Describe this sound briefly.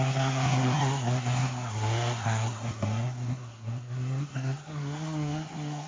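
Off-road Toyota Hilux engine revving hard under load, its pitch rising and falling as the throttle is worked, over a hiss of tyre and mud noise.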